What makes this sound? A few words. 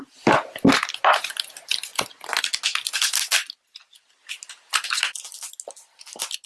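plastic packaging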